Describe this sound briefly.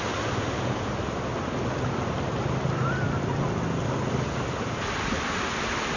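Ocean surf breaking and washing, a steady rush of water noise, with wind on the microphone.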